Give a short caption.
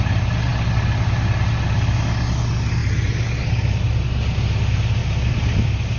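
Diesel engine of farm harvest machinery running steadily with a low, even hum.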